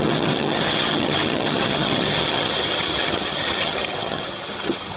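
Gusty wind rushing through trees and buffeting the microphone, easing off about halfway through, with a short thump near the end.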